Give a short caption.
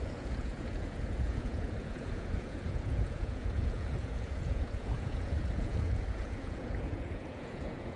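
A river rushing steadily over rocks, with wind buffeting the microphone as a low, uneven rumble.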